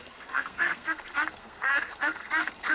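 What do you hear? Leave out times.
Ducks quacking.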